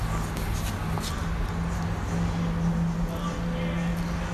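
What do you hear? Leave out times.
Steady low hum of a running engine.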